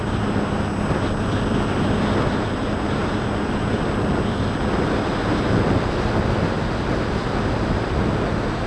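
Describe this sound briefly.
Loud, steady wind rush over an onboard camera on a Bixler 2 foam FPV plane in flight, with the faint steady hum of its brushless motor (Turnigy 1400kv) and 8x5 propeller under it.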